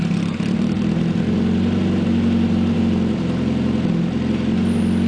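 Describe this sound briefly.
A modified classic Mini's engine revving up and down several times.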